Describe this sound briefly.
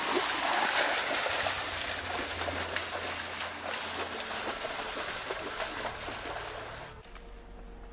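Loud, continuous splashing of someone wading quickly through a shallow muddy stream.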